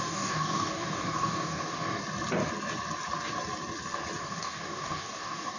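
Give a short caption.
Tomato slices frying in hot oil in a ceramic frying pan: a steady sizzle.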